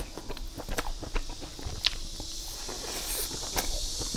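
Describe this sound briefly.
Close-miked eating: biting into and chewing a milk-dipped, sesame-topped cake, with wet mouth clicks and crackles.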